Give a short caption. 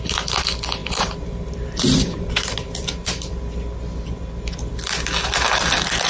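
Small plastic bags of diamond-painting drills crinkling as they are handled over a plastic tray.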